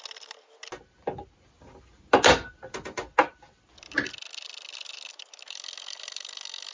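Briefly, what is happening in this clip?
Small hand screwdriver work on a 3D-printed plastic case and circuit board.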